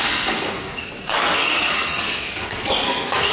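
Badminton rally: rackets strike the shuttlecock three times, about a second and a half apart, with a lighter hit near the end, each echoing in a large hall. Short high squeaks from shoes on the court floor come between the hits.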